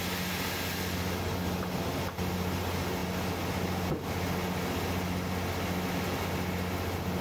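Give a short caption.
Large sawmill band saw running and sawing through a big hardwood log.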